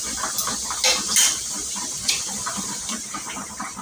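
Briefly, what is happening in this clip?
Metal spoon and ladle clinking and scraping against a metal wok and a ceramic plate.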